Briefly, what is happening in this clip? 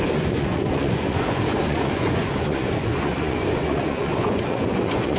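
Steady rumbling running noise heard from the cab of class 50 steam locomotive 50 3648-8 as it rolls along the track, with some wind on the microphone.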